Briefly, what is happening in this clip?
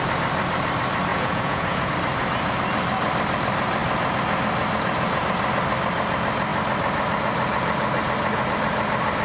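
Antique fire engine running steadily, its engine driving the fire pump, a constant unchanging mechanical noise.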